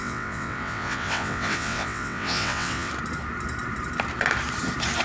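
Pages of an album photo book being handled and turned, giving a quiet paper rustle with one brief, louder flick about four and a half seconds in. A faint steady high hum sits underneath.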